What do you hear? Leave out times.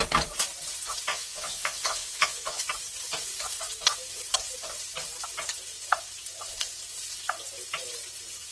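Sliced food frying faintly in a nonstick frying pan on a gas stove.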